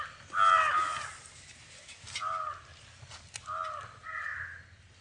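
A crow cawing repeatedly, about five harsh caws, each fainter than the one before.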